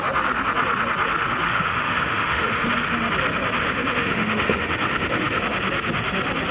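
H0-scale model freight train, a steam locomotive hauling tank wagons, running along the track close by. It makes a steady running noise with a fast, even ticking.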